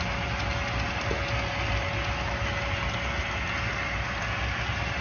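HO scale model trains running on sectional plastic-roadbed track: a steady rolling rattle of small wheels and mechanisms, with a click just after the start and a faint steady motor whine coming in about a second in.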